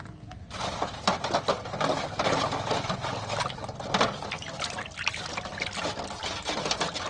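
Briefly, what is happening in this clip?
Hands splashing and swishing water in a metal basin while scrubbing duck eggs, with water pouring off the hands.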